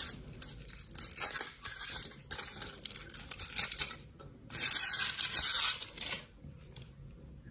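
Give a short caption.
Thin foil wrapper of a Kinder Surprise chocolate egg being peeled and torn off by hand.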